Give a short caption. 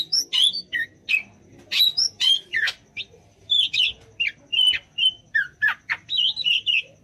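Caged drongo singing: a rapid string of loud, varied short chirps, whistles and squawks.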